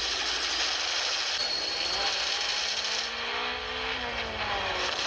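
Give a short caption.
Film soundtrack of a car chase: the white Lotus Esprit S1's engine revving, its pitch sweeping up and down, with a brief tyre squeal.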